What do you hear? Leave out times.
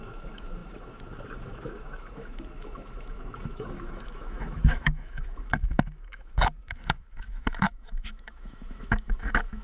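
Underwater sound picked up through a camera housing: a steady dull wash of water.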